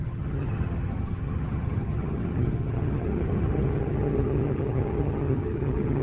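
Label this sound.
traffic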